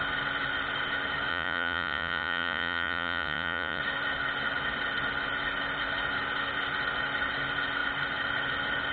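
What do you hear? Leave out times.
Small two-stroke moped engine running at a steady pitch while riding, with rushing wind noise on the microphone.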